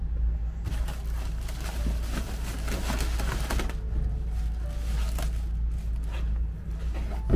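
Clear plastic wrap crinkling and crackling as it is pulled off a canvas print, for about three seconds starting half a second in. Then quieter handling in a cardboard box, with a sharp knock near the end as the canvas is lifted out.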